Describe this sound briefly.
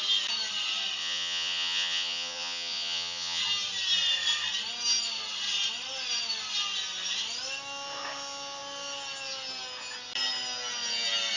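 Stationary woodworking jointer cutting a wooden board as it is fed along the bed. The machine's whine dips in pitch as it takes each cut and rises again as it recovers.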